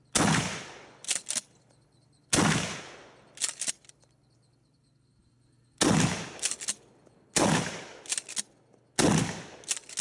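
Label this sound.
shotgun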